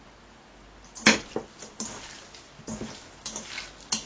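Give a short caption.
Kitchen handling sounds: scattered light clicks.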